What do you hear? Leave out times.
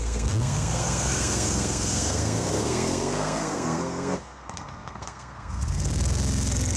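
ABT Power S tuned Audi RS6 Avant's twin-turbo V8 revving hard several times, pitch climbing and falling with each rev, with sharp pops and crackles from the exhaust between revs.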